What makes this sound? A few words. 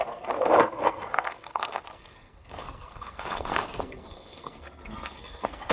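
dog feeding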